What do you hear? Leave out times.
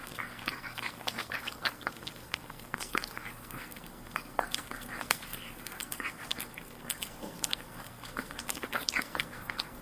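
A Chihuahua gnawing and crunching a crisp dried duck knee (cartilage) treat: irregular sharp cracks and clicks of teeth breaking the dry cartilage, with wet chewing between them.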